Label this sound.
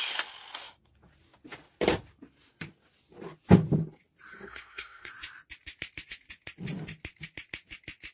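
blowtorch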